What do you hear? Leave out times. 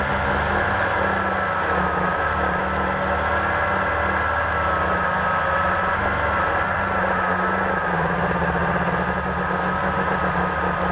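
Blade 350 QX quadcopter's electric motors and propellers whirring steadily in flight, a high whine that wavers slightly in pitch over a low rumble, heard from the GoPro mounted on the quadcopter.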